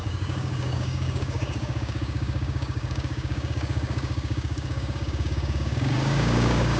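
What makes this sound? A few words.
ATV engine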